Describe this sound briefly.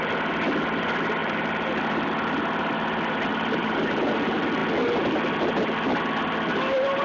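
A boat's engine running steadily under way, loud and unchanging.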